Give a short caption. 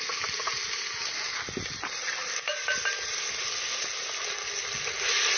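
Meat and onions sizzling as they fry in a cast-iron pot, with a spoon scraping and knocking against the pot now and then as the contents are stirred.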